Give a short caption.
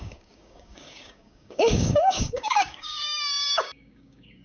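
Long-haired orange cat yowling loudly.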